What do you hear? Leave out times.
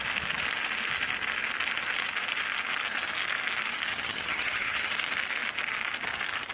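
Studded bicycle tyres rolling over ice: a steady gritty hiss of the metal studs on the icy surface, with a few low bumps from the trail.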